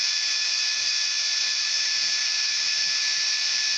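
DC fan on the L-Cheapo Mk7 laser diode engraver's head running steadily while it engraves glass: a loud, airy hiss with a few steady whining tones. The fan cools the head and also blows air assist onto the cut.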